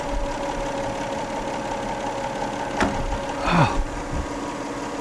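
Toyota 3.0 V6 engine idling steadily with a steady hum, in a car suspected of a blown head gasket pressurising its cooling system. About three seconds in there is a single click, then a short sound falling in pitch.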